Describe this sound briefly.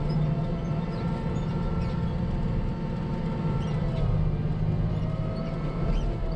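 Volvo L60H wheel loader's diesel engine working steadily as its V-plow pushes through deep snow drifts, with whines that rise and fall in pitch.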